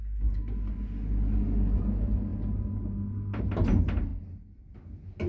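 Automatic sliding doors of an Ayssa passenger lift closing after a floor button is pressed: the door motor runs steadily for about three seconds, then the panels knock shut with several clicks about three and a half seconds in. A single loud clunk follows near the end.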